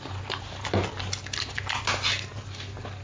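Close-miked mouth eating sounds: chewing and biting noodles and toppings, with scattered small wet clicks and a sharper click about a second in, over a low steady hum.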